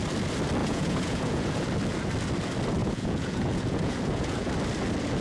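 Loud, steady wind buffeting the microphone, mixed with the churning splash of a mass of fish thrashing in a seine net as it is hauled in.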